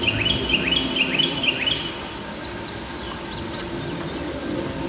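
Songbird singing outdoors: a quick rising phrase repeated about five times in the first two seconds, then a run of short, higher chirps, over a steady background hum.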